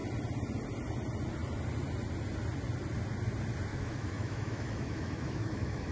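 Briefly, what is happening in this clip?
Steady noise of floodwater running across a street while cars drive through it, their wheels pushing through the water.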